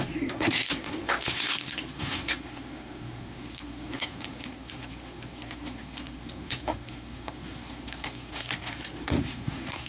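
Trading cards being thumbed through and slid against each other by hand: scattered light clicks and flicks of card stock. Near the end a foil card-pack wrapper crinkles as it is picked up.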